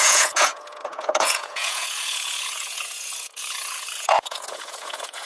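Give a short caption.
Hand-work handling sounds during caulking and clean-up at a bathtub: clicks, scrapes and rubbing from a caulk gun and gloved hands.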